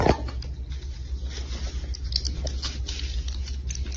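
Schnauzer puppies chewing and tugging at plush toys: scattered small clicks, rustles and mouthing noises, with one short, stronger sound just after the start.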